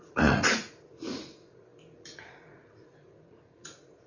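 Close-miked mouth and breath noises of people eating fufu and light soup by hand: a loud, breathy burst about half a second in, a smaller one about a second later, then a few faint clicks.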